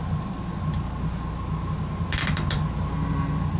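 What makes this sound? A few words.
screw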